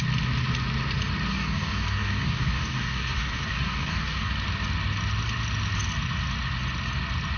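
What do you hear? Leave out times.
Large-scale radio-controlled model tanks running across grass.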